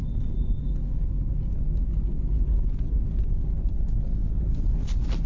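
Steady low rumble of a car in motion, with a couple of brief ticks near the end.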